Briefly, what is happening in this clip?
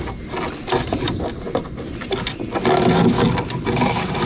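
A small metal jon boat being paddled: paddle strokes swishing through the water, with several sharp knocks of the paddle against the hull.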